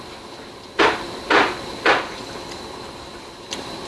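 A woman eating a steamed artichoke leaf, making appreciative 'mm' sounds. There are three short bursts of mouth and breath noise about half a second apart, starting about a second in.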